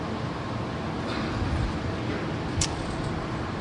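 Steady background noise of a lecture hall recording, an even hiss over a low hum, with a short faint tick about three seconds in.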